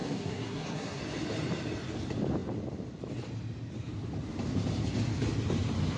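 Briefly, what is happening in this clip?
Intermodal freight cars loaded with containers rolling past: a steady rumble of steel wheels on rail that swells and eases.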